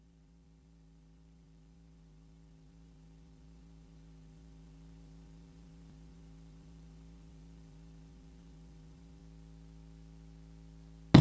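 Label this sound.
electrical hum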